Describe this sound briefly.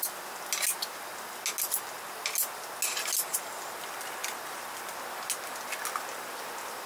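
Metal chopsticks clicking and clinking against a Skeppshult cast-iron pan as ramen and soft tofu are stirred, in scattered sharp taps over a steady hiss.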